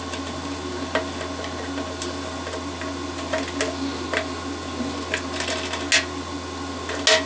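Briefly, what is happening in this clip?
Small clicks and taps of clear acrylic frame parts being handled and fitted together.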